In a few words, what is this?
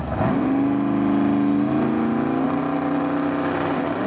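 race car engine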